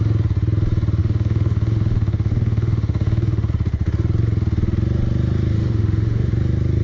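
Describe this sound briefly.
Off-road motorcycle engine running hard at high revs under load.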